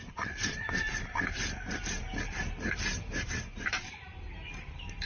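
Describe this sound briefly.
Runs of rapid knocks from hand food-preparation work (spices being ground or onions chopped), broken by short pauses, with birds chirping in the background.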